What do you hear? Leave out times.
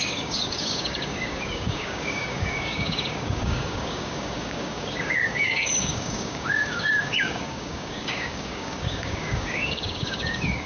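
Garden birds chirping and singing in several short bursts of quick twittering phrases, with quieter outdoor background between them.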